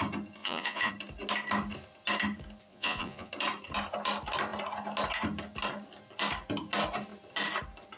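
Black peppercorns and cloves being pounded with a mortar and pestle, about two ringing strikes a second.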